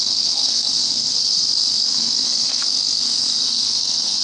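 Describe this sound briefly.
Steady high-pitched drone of a summer insect chorus. Under it come faint clicks and rustles of a backpack's straps and carabiners being handled.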